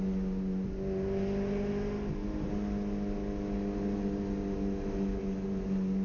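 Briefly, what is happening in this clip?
2006 Honda Civic Si's 2.0-litre i-VTEC four-cylinder, fitted with a cold air intake, header and Skunk2 Megapower RR exhaust, running under load while driving, heard from inside the cabin. The engine note holds mostly steady with small rises and falls.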